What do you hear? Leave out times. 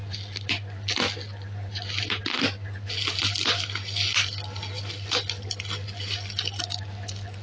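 Black plastic bubble wrap being cut and torn open with a blade: irregular bursts of crinkling and tearing.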